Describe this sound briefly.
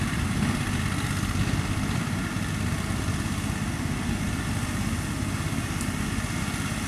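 John Deere 8875 skid steer's diesel engine running steadily as the machine drives across the field.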